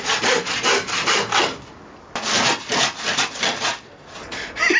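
Hand saw cutting into a wooden board with quick back-and-forth strokes, in two runs with a short pause about two seconds in.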